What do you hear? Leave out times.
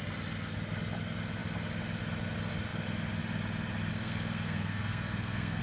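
Husqvarna riding lawn mower's engine running steadily as the mower is driven across gravel.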